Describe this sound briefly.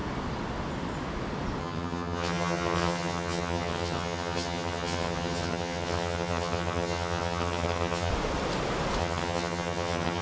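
Fast-flowing floodwater rushing across flooded ground and through a wire fence, a steady rushing wash.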